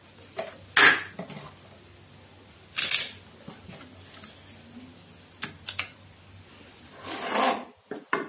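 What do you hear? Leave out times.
Small brass hinge, brass screws and a copper plate being handled and fitted by hand: scattered light metal clicks and taps.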